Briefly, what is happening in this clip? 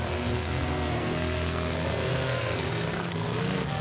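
Several junk cars racing on a dirt track, their engines running and revving together with overlapping pitches that rise and fall continuously.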